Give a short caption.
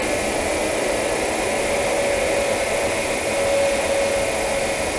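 Radio-controlled scale MD 369 model helicopter flying at a distance.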